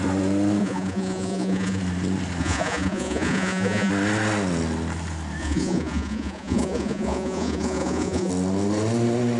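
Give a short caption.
Rally car engine revving hard as the car accelerates through the gears, the pitch climbing and dropping back at each shift several times over, with tyre noise on the loose surface.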